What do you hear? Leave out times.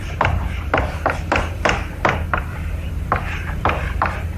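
Chalk writing on a blackboard.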